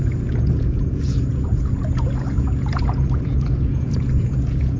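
Water lapping and gurgling against a boat's hull over a steady low rumble, with scattered faint ticks and small splashes.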